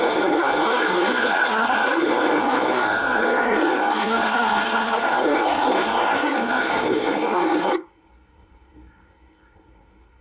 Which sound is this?
Sound effects > Human sounds and actions
concert line
waiting in line while Staind plays.